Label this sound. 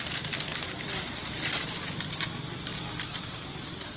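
dry leaves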